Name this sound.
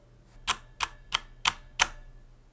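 keyboard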